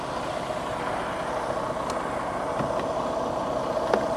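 Freightliner Cascadia semi truck's diesel engine idling steadily, with a few light clicks.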